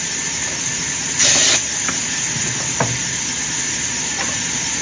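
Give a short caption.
Sawmill band saw running steadily, its blade cutting through short logs fed by hand.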